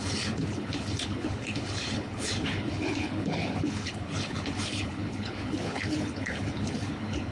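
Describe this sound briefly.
Eating sounds from a man eating rice and pork curry with his hand: scattered small wet clicks of chewing and lip-smacking, with soft rustles of fingers working the rice.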